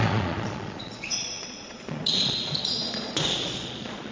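A basketball bouncing and sneakers squeaking on a gym's hardwood court, echoing in the large hall, with a loud knock near the end.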